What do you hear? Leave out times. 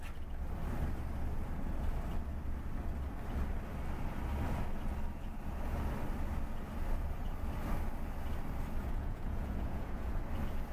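Bus diesel engine running steadily in slow stop-go traffic, heard from inside the bus's cab.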